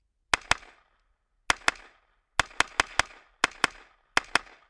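AR-15 rifle firing twelve rapid semi-automatic shots, mostly in quick pairs about a fifth of a second apart, with one run of four in the middle.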